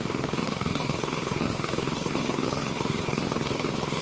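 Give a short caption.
Engine of a high-capacity water pump running steadily at a constant speed, pumping water out.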